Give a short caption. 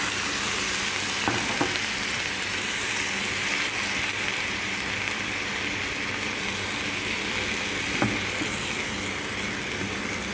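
Chicken bouillon and water sizzling steadily in a hot pan of rice and mushrooms as it is stirred with a spatula, with a few sharp knocks of the spatula against the pan.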